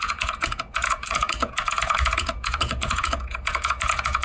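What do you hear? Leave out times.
Fast typing on a Redragon K552 Kumara mechanical keyboard: a dense, steady stream of key clicks and keystrokes, broken by a few short pauses.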